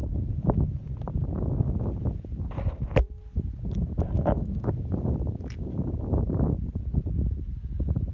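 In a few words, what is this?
wind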